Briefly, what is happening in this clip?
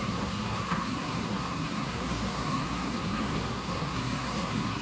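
JCB 3DX backhoe loader's diesel engine running steadily while its backhoe arm digs mud, with a few faint knocks.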